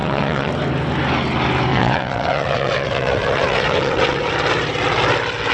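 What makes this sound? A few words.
propeller aircraft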